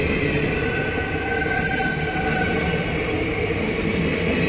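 Indian Railways passenger coaches rolling past at speed, a steady rumble of wheels on rail. A thin whine sits over it for about two seconds in the middle.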